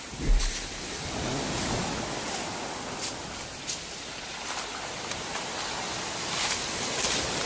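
Sea waves breaking and washing in over a cobble beach: a steady rushing of surf. A brief low thump about half a second in is the loudest moment.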